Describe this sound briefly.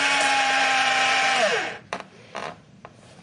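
Electric motor and gearbox of a radio-control-converted 1/35 Sherman model tank running with a steady whine that dips and recovers slightly in pitch.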